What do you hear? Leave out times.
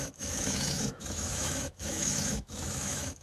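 Steel knife blade scraping back and forth across a wet sharpening stone in freehand strokes.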